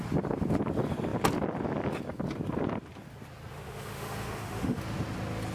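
Wind buffeting the microphone, loud and gusty for about three seconds before easing off, leaving a quieter steady low hum underneath.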